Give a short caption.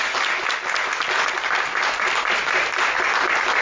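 An audience applauding.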